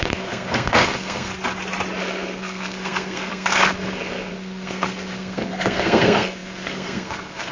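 African grey parrot scrabbling on a paper towel roll and its wooden holder: a few sharp clicks and knocks near the start, then short bursts of paper rustling, over a steady low hum.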